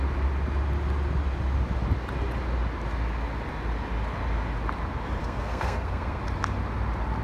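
Urban street ambience: a steady low rumble of road traffic under an even background hiss, with a few faint light ticks in the second half.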